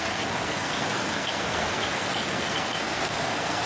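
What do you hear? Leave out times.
Torrential downpour mixed with hail pelting tiled pavement.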